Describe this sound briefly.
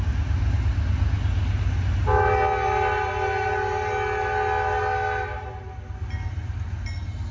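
Horn of a Norfolk Southern diesel locomotive leading a freight train, sounded as a chord in several blasts.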